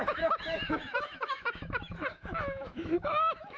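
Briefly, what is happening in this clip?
Laughter: voices giggling and snickering in quick, high-pitched bursts.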